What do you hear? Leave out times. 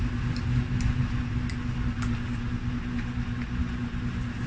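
A steady low hum, with a few faint ticks and crinkles as a small paper condiment sachet is handled, torn and shaken out.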